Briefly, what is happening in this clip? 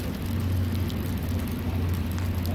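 Steady outdoor background noise: a low hum with a hiss over it and scattered faint ticks.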